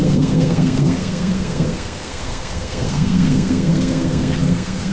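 Steady heavy rain from a thunderstorm recording, with a low rumble underneath that fades briefly about two seconds in.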